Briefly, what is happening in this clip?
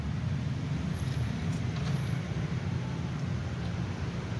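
Steady low rumble of background noise, even in level throughout, with no distinct meows.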